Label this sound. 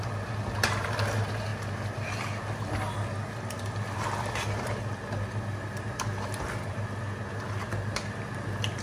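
spoon on pot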